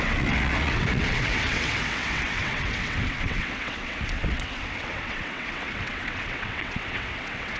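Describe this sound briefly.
Steady rain hissing.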